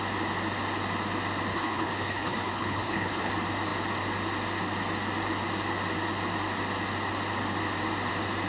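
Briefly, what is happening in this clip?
Steady hiss with a low hum and no distinct sounds: background room tone or recording noise.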